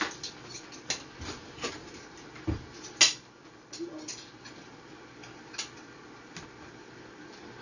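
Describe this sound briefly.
Kitchen clatter: a metal utensil clinking against a stainless steel pot, with cutlery and dishes knocking.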